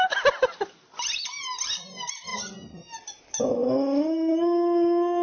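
A dog howling one long, steady note that starts a little before three and a half seconds in. Before it come a short bleat-like call and a run of high, wavering squeaks.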